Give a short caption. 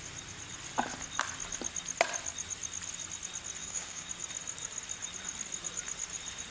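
Cricket trilling steadily at a high pitch, a fast even pulsing.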